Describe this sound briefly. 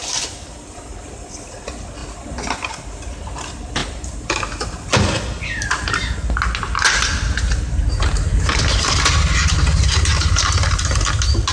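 An ink cartridge and its cardboard box and clear plastic packaging being handled: scattered clicks and taps.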